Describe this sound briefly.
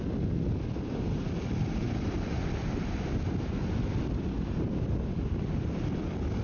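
Steady wind rumbling on the microphone over the wash of the sea.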